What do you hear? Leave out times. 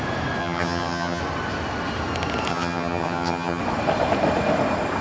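TriMet MAX light-rail train approaching and pulling into a station platform over a steady running noise.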